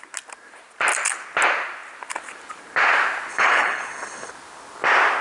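A few sharp metallic clicks of pistol handling, then gunshots fired in pairs about half a second apart, three pairs in all, each shot with a long echoing tail. They are quieter than a shot from the pistol in hand, as from a neighbouring range bay.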